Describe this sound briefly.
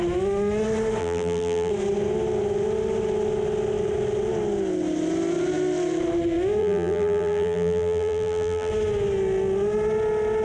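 FPV racing quadcopter's four 2205 brushless motors and 5-inch propellers whining, heard through the onboard camera, with air rushing past.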